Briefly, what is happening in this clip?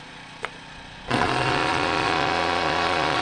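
Two light knocks as hot dogs drop into the steel cup of a gas-powered blender.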